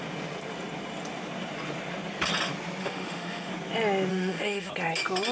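Crockery and cutlery clinking: one sharp clink about two seconds in and a quick run of clinks near the end, over a steady low room hum and faint background voices.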